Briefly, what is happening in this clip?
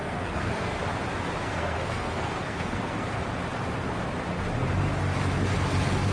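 Muddy flash-flood water rushing and churning across a road in a steady, continuous rush.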